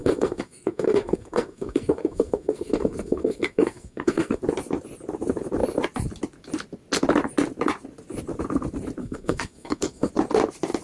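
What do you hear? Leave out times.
Screwdriver turning screws into the plastic case of a clock radio.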